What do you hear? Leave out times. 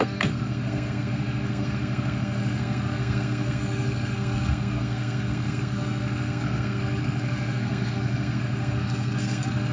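A steady low hum throughout.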